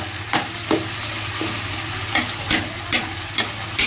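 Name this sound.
spatula stirring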